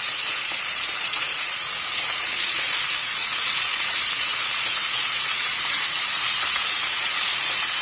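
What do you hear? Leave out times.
Oil released by pan-grilled sea bream sizzling in a frying pan as sautéed vegetables are scraped onto the fish with a wooden spatula, with a few light taps of the spatula. The sizzle grows steadily louder.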